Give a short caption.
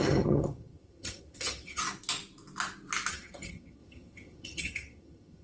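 Two eggs cracked against the rim of a glass mixing bowl.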